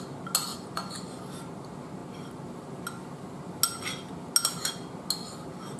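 Metal spoon clinking and scraping against a bowl of chili, about nine short, ringing clinks spread unevenly through.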